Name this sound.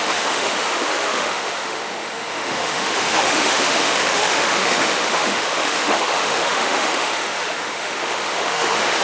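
waves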